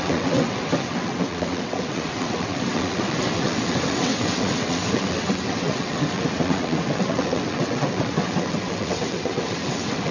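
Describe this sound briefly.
Loaded iron-ore gondola cars of a long freight train rolling past at close range: a steady rumble and clatter of steel wheels on the rails.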